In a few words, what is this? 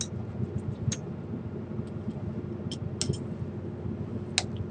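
tablet repair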